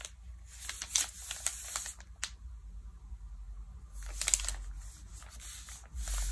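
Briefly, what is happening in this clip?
Glossy magazine pages handled and turned by hand: crisp, irregular crinkling and rustling of the paper.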